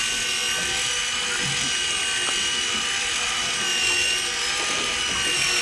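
A motor running steadily: an even high whine over a low rumble.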